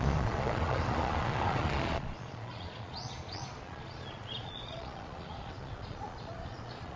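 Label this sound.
birds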